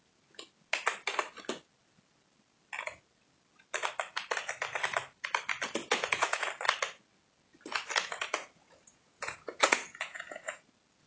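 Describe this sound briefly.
Computer keyboard typing, quiet, in several quick runs of keystrokes with short pauses between them.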